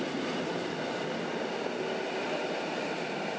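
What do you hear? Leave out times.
Koleje Mazowieckie EN57AKM electric multiple unit running in along the platform close by.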